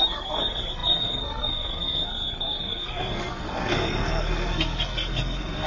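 City bus engine running as the bus passes close by, its low rumble growing in the second half, amid people's voices calling out. A steady high-pitched whine runs under it all.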